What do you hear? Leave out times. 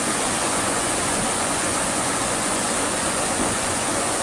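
A stream running over rocks, a steady rush of water with a constant high hiss on top. It slowly grows quieter.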